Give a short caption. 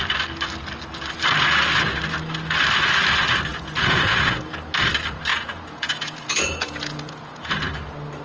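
Quartz crystal pieces clicking and rattling against one another as they are handled in a mesh bag, with rustling of the bag.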